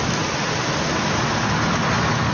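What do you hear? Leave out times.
Road traffic passing close by: cars go by one after another, each swelling and fading with tyre noise.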